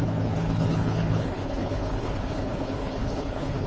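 Land Rover LR3 engine idling, heard from inside the cabin at the driver's footwell: a steady low hum and rumble, with a louder low drone that drops away about one and a half seconds in.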